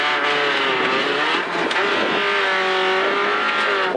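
Renault Clio V1600 rally car's 1.6-litre engine running hard, heard from inside the cabin. The engine note dips briefly near the start and again about two seconds in, then holds steady.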